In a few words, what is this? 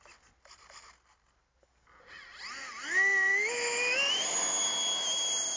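electric ducted fan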